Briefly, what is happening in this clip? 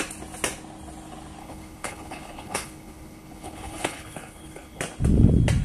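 Sharp separate clicks, about eight in all, as hands work at the rocker switches on the back panel of a bottom-loading water dispenser, over a steady low hum.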